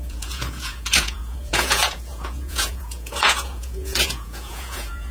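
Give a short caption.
Scattered rustles and light clicks of dried greenery and floral picks being handled on a wooden craft board.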